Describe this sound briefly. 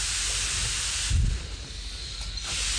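Plastic-and-metal handling noises as an ABS control module is pulled off its hydraulic unit.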